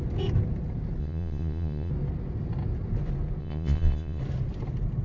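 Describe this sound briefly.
Car cabin noise while driving.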